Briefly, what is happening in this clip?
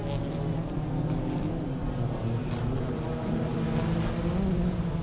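Rallycross car engine running hard at high revs, its note wavering up and down as the car accelerates through the corners.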